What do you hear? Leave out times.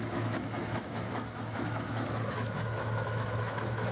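Tractor engine running steadily with an even low hum while it pulls a nursery uprooter that tears old currant and gooseberry stumps out of the ground.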